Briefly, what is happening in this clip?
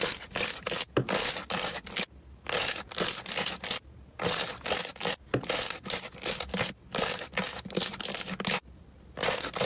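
Slime being worked by hand, giving sticky clicks and small pops.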